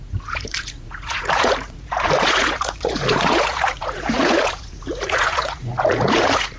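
Shallow river water sloshing and splashing as a man moves his body and arms through it, in a string of swishes about a second apart, starting after a brief hush.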